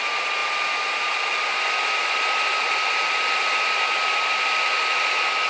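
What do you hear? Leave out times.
Clevo P170EM laptop's cooling fan spinning up under full Prime95 CPU load.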